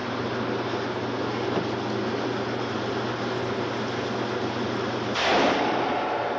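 A single handgun shot about five and a half seconds in, echoing briefly in the range, over a steady background hum and hiss.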